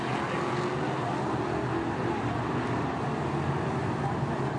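Several BriSCA F1 stock cars' V8 engines running hard at race speed as the pack goes by, a loud, steady, overlapping engine noise.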